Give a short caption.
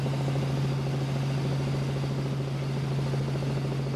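Helicopter in steady cruise flight, heard from inside the cabin: a loud, even drone of rotor and engine with a constant low hum.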